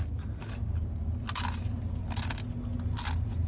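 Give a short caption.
Close-miked eating: chewing with a series of sharp, crunchy bites, over a low steady rumble.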